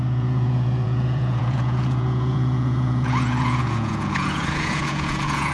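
A steady low hum, then from about three seconds in a Traxxas Maxx V2's Castle 1520 1650kv brushless motor and gear drive spin with a rough, rising whine for a few seconds. This is after a crash: the motor-mount screw has been ripped out of its thread, and the driver fears the spur gear is damaged.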